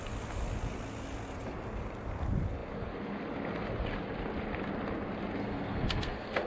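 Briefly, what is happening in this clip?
Mountain bike rolling along a rocky dirt singletrack: continuous tyre noise on gravel and stones with several sharp knocks as the bike hits bumps, mixed with wind on the microphone.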